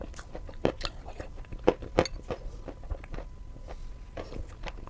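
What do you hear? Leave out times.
Close-miked chewing and crunching of sawn chalk coated in paste: a dense run of crisp, gritty crunches.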